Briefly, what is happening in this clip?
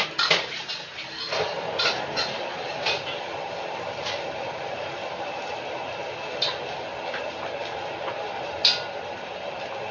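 A gas wok burner running at high flame with rice frying in a steel wok.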